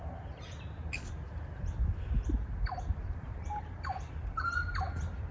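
A butcherbird singing a few clear, fluted whistled notes with quick pitch slides in the second half, over faint high chirping that repeats steadily.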